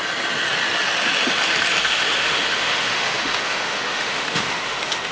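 Two Bachmann model diesel locomotives running along a model railway track with a train of wagons: a steady whirr of electric motors and rolling wheels that swells as the train passes closest, about two seconds in, then eases off, with a few light clicks near the end.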